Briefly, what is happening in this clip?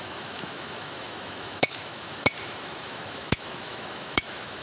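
Hammer striking a steel punch set in the pinion housing bore of a Toyota Corolla power steering rack.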